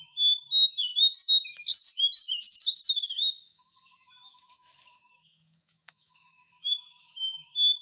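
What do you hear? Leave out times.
Jongkangan bird singing.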